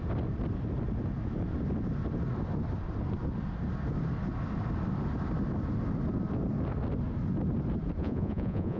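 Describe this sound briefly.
Wind rushing over a helmet-mounted microphone on a motorcycle riding at about 40 to 60 km/h, with the bike's engine and road noise underneath.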